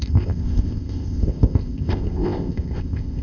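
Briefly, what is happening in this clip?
A person chewing and biting close to the microphone, eating enchiladas with crisp tortilla edges: wet chewing with many small, scattered crunches and mouth clicks over a steady low hum.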